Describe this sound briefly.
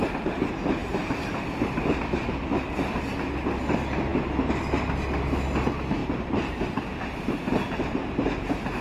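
A loaded freight train of Eaos open wagons rolling past, the wheels clattering over the track with a steady rumble and many irregular clicks.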